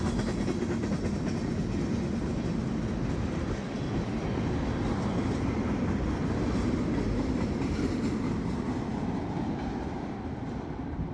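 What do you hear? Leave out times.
Freight train of tank cars rolling past close by.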